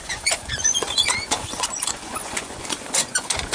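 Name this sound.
wind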